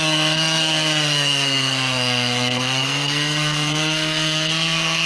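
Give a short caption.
Chainsaw mounted on a chainsaw mill, idling.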